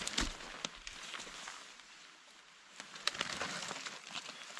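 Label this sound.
tarp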